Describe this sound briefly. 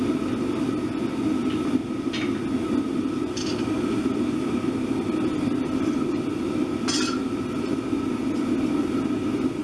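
Hand hammer striking hot steel on an anvil.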